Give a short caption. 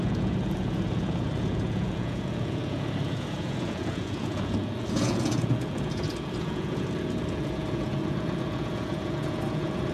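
Industrial duster machine, a powder applicator with a wire-mesh conveyor, running steadily with a mechanical drone.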